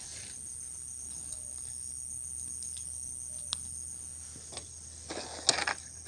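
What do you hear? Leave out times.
Rummaging through a fishing tackle bag and handling a clear plastic lure packet, heard as a run of sharp rustles, crinkles and small clicks.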